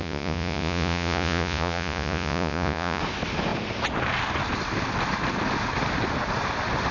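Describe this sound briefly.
Heavy wind rushing over the microphone of a camera mounted on the roof of a moving pickup truck, mixed with road noise.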